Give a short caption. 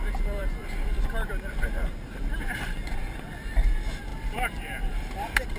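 Indistinct voices of other people talking in the background.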